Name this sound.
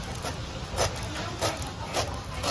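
knife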